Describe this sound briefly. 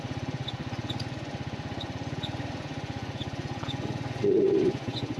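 Suzuki GS150 motorcycle's single-cylinder engine running steadily as the bike is ridden along an off-road track.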